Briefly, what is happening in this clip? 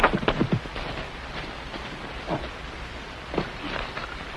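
Horses galloping on a dirt trail.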